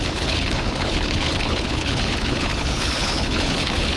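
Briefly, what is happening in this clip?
Heavy rain hitting a moving car's roof and windscreen, heard from inside the cabin as a steady loud hiss mixed with wet-road tyre noise.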